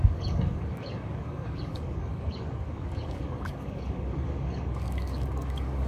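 Lake water sloshing and swirling around an angler's waders as a carp is released and swims off, with a short thump just after the start and a low rumble that grows stronger through the second half.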